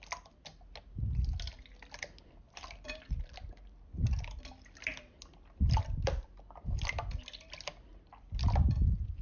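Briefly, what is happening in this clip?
Hands kneading and pressing a large bowl of clear slime: irregular wet clicks, pops and squelches.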